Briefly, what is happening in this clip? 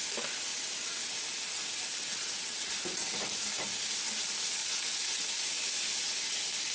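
Sliced onion and green chillies sizzling in mustard oil in a kadai: a steady frying hiss with a few faint clicks.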